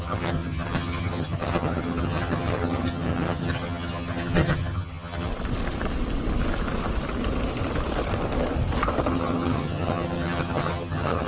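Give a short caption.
Mountain bike rolling fast over a rough dirt and gravel trail: tyres rumbling and the bike rattling over stones, with wind rushing over the camera's microphone.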